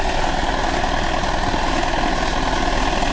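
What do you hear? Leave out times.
Motorcycle engine running steadily at low speed, close to the microphone.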